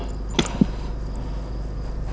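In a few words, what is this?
cricket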